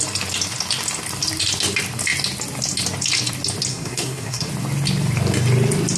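Vellai paniyaram, a rice-and-urad-dal batter fritter, deep-frying in hot oil: a steady bubbling sizzle with many small crackling pops. A low hum rises about four and a half seconds in and fades near the end.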